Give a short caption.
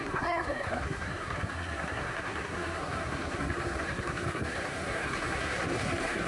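Farm tractor's diesel engine running steadily under load as it pulls on a tow chain.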